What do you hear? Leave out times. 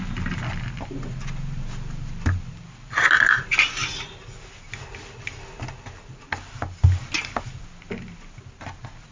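A metal spatula clinks, taps and scrapes against an iron tawa as a paratha is pressed and turned.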